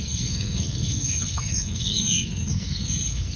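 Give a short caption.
Lakeside outdoor ambience.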